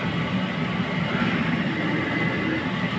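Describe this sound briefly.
Commercial wok range's gas burner and kitchen exhaust running with a steady low rumble, while garlic sizzles in hot oil in the wok. A few metal clinks from a ladle against the wok.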